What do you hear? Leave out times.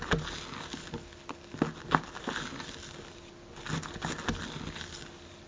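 A spatula folds thick génoise batter in a stainless steel bowl, with soft scraping against the bowl and wet sounds of the batter being turned.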